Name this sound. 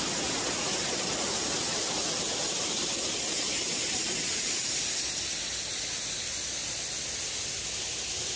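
waterfall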